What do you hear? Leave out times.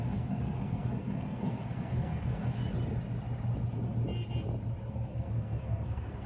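Trotro minibus heard from inside the passenger cabin while on the move.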